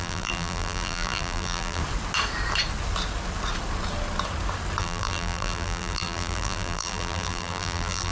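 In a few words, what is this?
spoon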